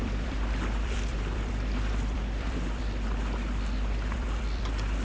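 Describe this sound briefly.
Motorboat under way: the engine drones steadily under rushing water, with wind buffeting the microphone.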